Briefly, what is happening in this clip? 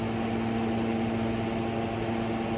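Steady background machine hum: a constant drone of several even tones over a layer of hiss, with no change in pitch or level.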